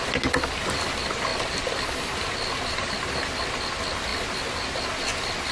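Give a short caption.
Small clicks and knocks of chopsticks and tableware on a plastic electric lunch-box cooker and a wooden shelf.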